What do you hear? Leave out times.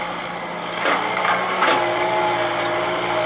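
Hitachi EX120 hydraulic excavator's diesel engine running steadily under working load, its pitch dipping and recovering several times as the hydraulics work the boom and bucket.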